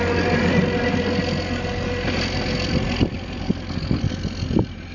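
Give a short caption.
Diesel engine of a ČSD M 131.1 (class 831) railbus running as the railcar pulls away.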